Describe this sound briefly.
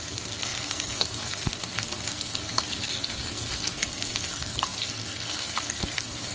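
Small fish frying in hot oil in a kadai, sizzling steadily, with scattered clicks and scrapes of a spatula against the pan as the fish are turned over.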